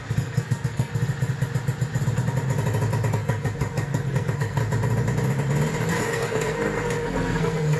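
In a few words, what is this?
snowmobile engine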